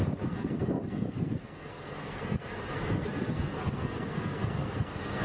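Truck-mounted hydraulic loader crane running under load as it hoists a light aircraft, a low, uneven mechanical rumble that dips briefly about one and a half seconds in.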